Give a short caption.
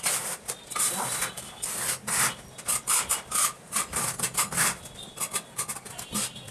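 Quick, irregular scraping and rubbing strokes of a hand tool working along the edge of a plastic bathroom door frame where it meets the wall.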